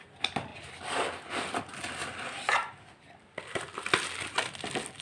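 Cardboard box being opened and a webcam in a plastic bag pulled out and handled: irregular scraping and rustling with a few clicks, and a short lull about three seconds in.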